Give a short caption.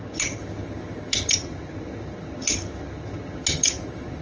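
CIVIVI Vision FG folding knife being flicked open and shut again and again.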